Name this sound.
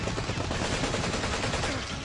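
gunfire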